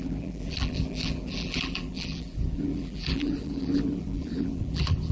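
Dot matrix printer's print-head carriage moved by hand along its rail, its timing belt and gears giving irregular sharp clicks with a low rubbing noise between them. The noise is abnormal, and the technician puts it down to the belt rather than the bushing and asks whether the belt is slipping.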